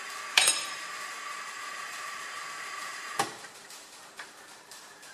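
A steady motor whine from the milling machine, with a sharp metallic knock about half a second in. The whine stops with another knock about three and a half seconds in, leaving a few faint ticks.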